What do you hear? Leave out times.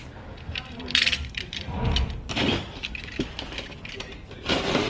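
Cardboard shipping boxes and arrow packaging being handled: rustling and scraping with light clicks, clinks and knocks.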